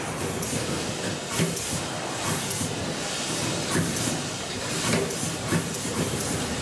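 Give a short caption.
Loud, steady factory din of machinery, with frequent metallic clinks and rattles from steel wire racks being handled.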